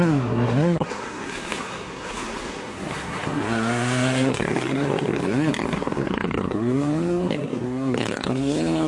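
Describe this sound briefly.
Rally car engines revving hard, the pitch climbing and falling again and again as the drivers shift and lift through the corners.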